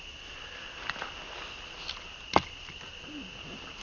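Knife blade working birch shavings and wood curls for a fire lay: faint scrapes and clicks, with one sharp click about two and a half seconds in. A steady high thin trill runs underneath.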